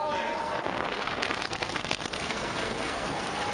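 Wind rushing over the microphone of a rider on the Kingda Ka roller coaster, over the steady rumble of the moving train. A rider's held scream carries into the first second.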